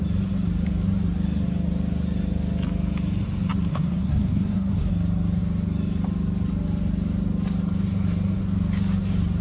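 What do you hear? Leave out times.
A steady low drone like a running engine, with a few faint clicks and high chirps over it.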